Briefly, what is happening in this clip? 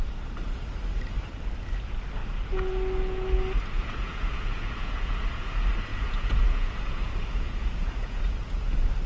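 Water sloshing and paddling sounds around a kayak over a steady low rumble.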